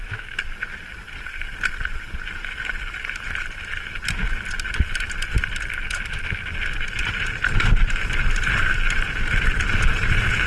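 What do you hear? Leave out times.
Mountain bike running fast downhill over a rough dirt trail.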